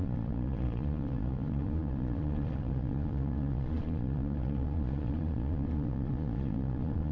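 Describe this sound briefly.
Steady engine and tyre noise of a camper van cruising on a sealed road, heard inside the cab.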